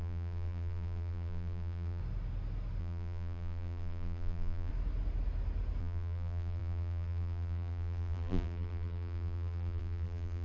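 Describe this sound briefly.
Bentley Continental GT V8's twin-turbo 4.0-litre V8 idling with a steady low rumble.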